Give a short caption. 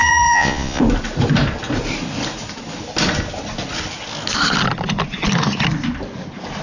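A rooster crowing.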